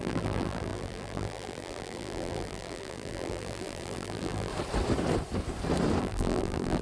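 Hurricane wind gusting and buffeting the microphone, with rain and heavy surf breaking over a beach road. The gusts grow louder about four seconds in.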